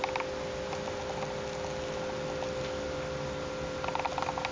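Steady electrical room hum with scattered light clicks and ticks, a few about half a second in and a quick run of them near the end.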